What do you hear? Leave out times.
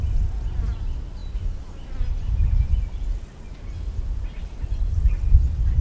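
African savanna ambience: faint scattered bird calls over a soft insect buzz.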